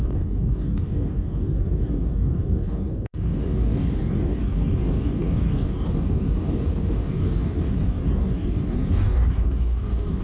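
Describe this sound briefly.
Airliner cabin noise during landing: a loud, steady rumble of engines and rushing air.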